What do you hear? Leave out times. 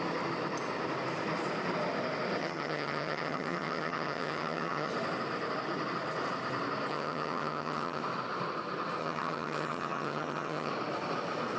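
N-scale model freight train rolling past, a steady rattle of the small cars' wheels on the track.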